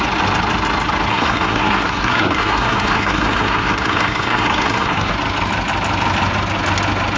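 Continental A-65 flat-four engine and propeller of a 1940 Aeronca 65TC running steadily at low power while the plane taxis, heard from inside the open-framed cockpit with a steady low drone.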